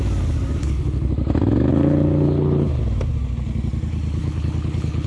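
ATV engine revving while the quad pushes through deep mud ruts. It climbs in pitch about a second in, holds, and drops back to a lower, uneven running a little past halfway.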